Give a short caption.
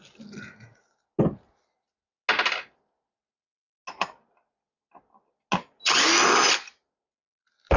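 A power drill-driver running in a dozen or so short bursts.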